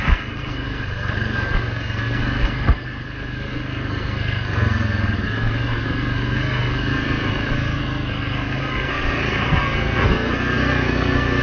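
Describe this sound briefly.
Suzuki King Quad 750 ATV's single-cylinder four-stroke engine running steadily along a trail, its pitch shifting a little with the throttle.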